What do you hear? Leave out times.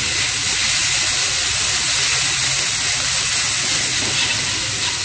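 Carrot strips and dried shrimp sizzling in hot oil in a wok as a metal spatula stirs and scrapes them, with a sharp tap of the spatula against the wok now and then.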